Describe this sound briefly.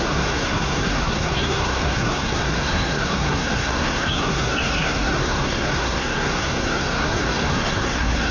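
Steady hiss of light rain, with a continuous high-pitched insect trill and short bird chirps now and then.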